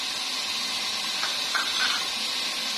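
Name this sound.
glass bowl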